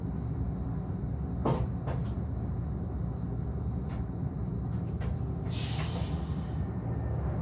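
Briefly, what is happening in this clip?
Cab interior of an NS SGM Sprinter electric multiple unit running at speed: a steady rumble of wheels on rail.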